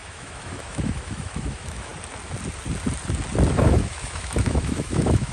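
Rain falling steadily, an even hiss, with irregular low rumbling thumps on the microphone that are loudest about three and a half seconds in and again a little later.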